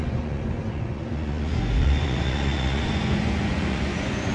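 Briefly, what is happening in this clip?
Endeavour-class diesel railcar approaching under power.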